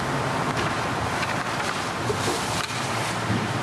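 Congregation applauding: a dense, even clapping that swells in at first and then holds steady.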